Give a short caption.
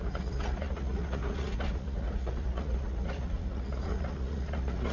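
Running gear of Shay geared steam locomotive SL-31, heard up close at the truck while the engine is moving: the bevel-gear drive and wheels clatter steadily on the rails, with many small knocks over a constant low rumble.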